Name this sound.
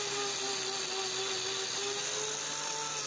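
angle grinder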